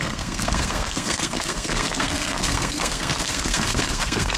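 Cattle hooves clopping and scuffing on dry, stony dirt as several cows walk past, an irregular run of knocks.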